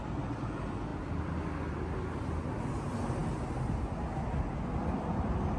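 Street traffic: vehicles passing on the road, a steady rumble of engines and tyres.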